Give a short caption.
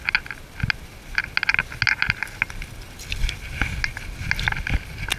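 Horse walking along a leaf-covered trail.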